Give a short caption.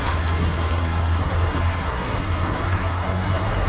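Steady rush of flowing stream water.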